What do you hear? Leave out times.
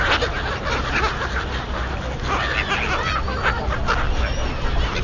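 A large flock of gulls calling, many harsh overlapping calls at once, over a steady low rumble.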